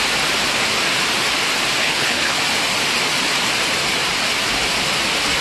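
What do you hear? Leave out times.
Heavy rain pouring down in a windstorm: a steady, dense hiss of water that cuts in suddenly and holds without a break.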